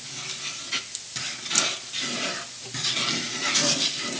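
Wooden spatula stirring a thin, watery curry in a nonstick pan: faint, irregular scraping strokes through the liquid, with occasional light knocks of the spatula against the pan.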